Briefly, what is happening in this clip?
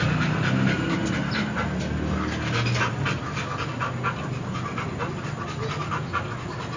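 A dog panting rapidly over the steady hiss of a small oxy-acetylene brazing torch flame.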